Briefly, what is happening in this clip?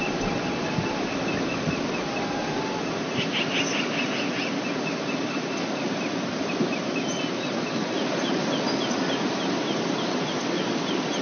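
Steady rush of a waterfall on a salmon river. A bird's faint rapid call comes and goes, and sharp high clicks are scattered through it.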